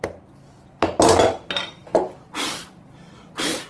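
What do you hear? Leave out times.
Hand tools cutting wood in a dado.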